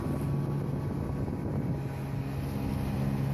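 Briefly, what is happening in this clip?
A small river boat's motor running steadily under way, a constant drone, with wind noise on the microphone and water rushing along the hull.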